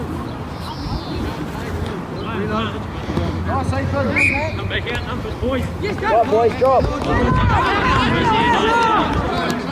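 Several distant voices shouting and calling across a rugby field, overlapping each other and growing louder and busier in the second half.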